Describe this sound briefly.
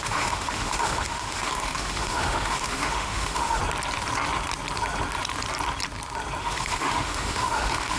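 Water jets spraying and pattering on the camera from inside a running dishwasher during the wash, with a steady whine under the splashing.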